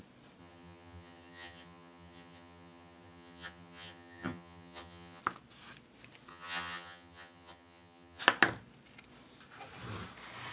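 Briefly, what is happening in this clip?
A 400-grit sanding sponge rubbed over the plastic fuselage of a scale model aircraft, smoothing cured putty along a seam. A few scattered knocks and short scrapes come first.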